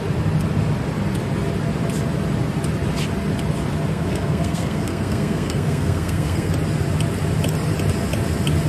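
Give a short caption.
Lemu Group Mida LI220 RFID label inspection machine running with a steady low hum.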